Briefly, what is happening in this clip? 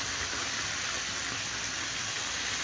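Whole fish frying in hot oil in a pan: a steady, loud sizzle as the wet fish are laid in one after another.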